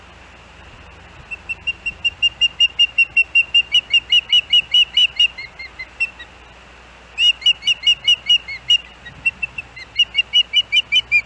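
Osprey calling: rapid runs of high, whistled chirps, about five or six a second, in three bouts separated by short pauses.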